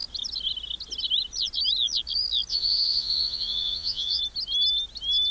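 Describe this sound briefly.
Several small songbirds chirping and singing in trees: a dense mix of quick chirps, a fast trill, and a few rising whistles.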